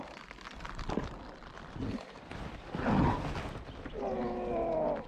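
A man grunting and groaning with strain while pumping a heavily bent spinning rod against a large catfish, over a steady hiss of rain. The loudest parts are one rough grunt about two and a half seconds in and a drawn-out groan about a second later.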